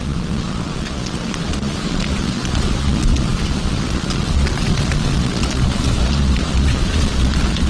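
Outdoor rustle: a low, uneven rumble, as of wind buffeting the microphone, with many scattered light crackling ticks, like dry leaf litter and twigs. It grows a little louder from about three seconds in.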